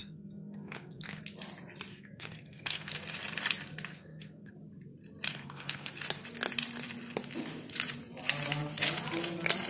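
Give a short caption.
An otter and a cat crunching dry kibble from a metal tray.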